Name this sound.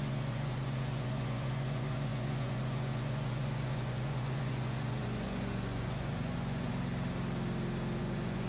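lawn tractor engine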